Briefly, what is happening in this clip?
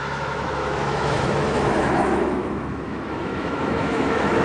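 A train passing on a nearby track.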